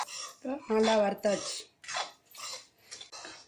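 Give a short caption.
Spoon scraping and clinking against kitchen vessels in irregular short strokes.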